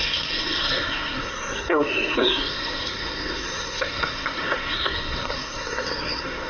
Summer Wetland, Ellen Brown Lake Road. Pictou County, Nova Scotia
Just before sunrise a wetland comes alive with the morning chorus. In the distance a river flows.
World Listening Day
NS, Canada, July 2010